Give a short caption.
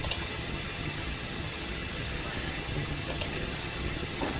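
A few faint computer mouse clicks, some in quick pairs, over a steady low hum.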